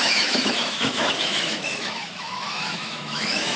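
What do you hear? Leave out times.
Electric RC monster trucks of the Tamiya Clod Buster type racing: motors and gears whining, rising and falling in pitch with the throttle. There are a few sharp knocks as the trucks hit and land off the ramps.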